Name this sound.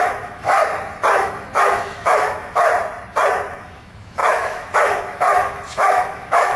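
dog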